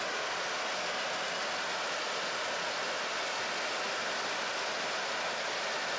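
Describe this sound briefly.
Kubota DR575 five-row combine harvester running under load while cutting and threshing rice: a loud, steady machine noise of the engine and working parts, with a few brief dips.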